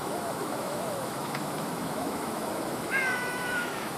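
A single drawn-out animal call, like a meow, held level and falling slightly, under a second long, about three seconds in, over a faint outdoor background.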